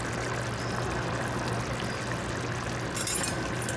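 Chicken stew simmering in a stainless steel pot, a steady bubbling hiss over a low hum. A little after three seconds a metal spoon scrapes briefly in the pot as stirring begins.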